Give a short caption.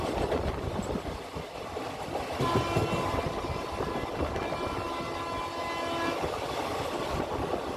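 Two Indian express trains running side by side at over 110 km/h, heard from an open coach doorway: loud wheel and rail clatter with wind rush.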